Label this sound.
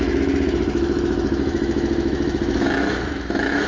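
motorcycle engine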